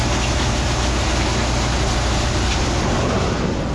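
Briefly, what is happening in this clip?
John Deere 9500 combine running steadily at work, a low diesel engine hum under the rush of soybeans being thrown from the fill auger into the grain tank.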